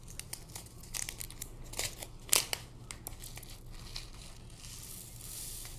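Crinkling and tearing of a small plastic resealable bag being opened and handled, with scattered light clicks. Near the end comes a denser, hissing rattle as the tiny square diamond-painting drills spill into a plastic tray.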